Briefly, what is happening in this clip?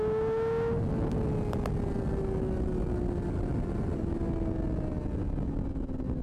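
Yamaha R6 inline-four sport bike engine heard onboard at track speed over a steady rush of wind.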